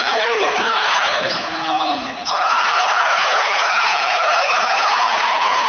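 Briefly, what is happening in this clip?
Basketball game sound in a gymnasium: a basketball bouncing on the hardwood court amid spectators' and players' voices, echoing in the large hall.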